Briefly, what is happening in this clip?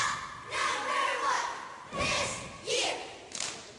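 A squad of girls shouting a cheer in unison in a rhythmic chant, with two thumps between the shouts.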